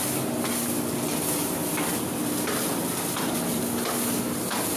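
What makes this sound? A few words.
footsteps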